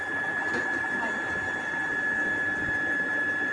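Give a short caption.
A steady mechanical hum and hiss with a constant high-pitched whine, unchanging throughout.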